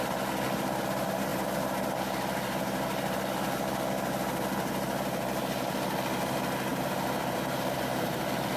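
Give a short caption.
Robinson R22 helicopter's four-cylinder Lycoming piston engine and rotors running at a steady, even speed while the helicopter sits on the ground before take-off.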